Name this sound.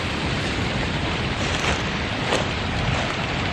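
wind and surf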